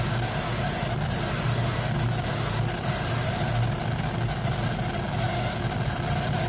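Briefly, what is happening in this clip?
Laser engraving machine running with a steady mechanical hum from its fans and air extraction, which draw off the smoke from the burnt wood.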